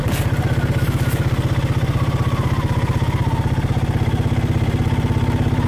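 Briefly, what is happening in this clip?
ATV engine running steadily as it rides slowly along a dirt track.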